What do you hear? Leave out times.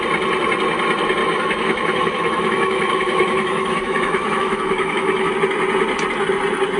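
Sound decoder in an O gauge model Class 52 'Western' diesel playing the locomotive's twin Maybach diesel engines idling steadily, heard through the model's small onboard speakers.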